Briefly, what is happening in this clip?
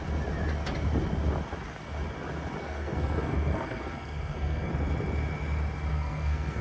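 Heavy diesel engine running with a deep steady rumble, a faint steady high-pitched whine above it, and scattered rattles and knocks.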